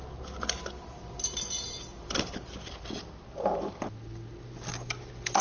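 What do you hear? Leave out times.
Metal clinks and knocks as a steering rack and its loose parts are handled over an oil drain pan.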